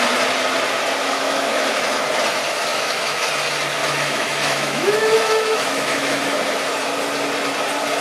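Handheld immersion blender running steadily in a pot of hot tomato soup, pureeing it: a continuous motor whir, its tone rising briefly about four and a half seconds in.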